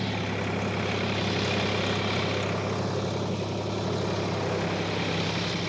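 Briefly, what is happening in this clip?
Heavy engine running steadily at a constant speed with a deep, even hum.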